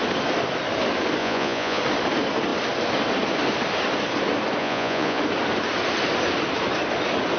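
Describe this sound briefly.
Union Pacific freight train passing close by.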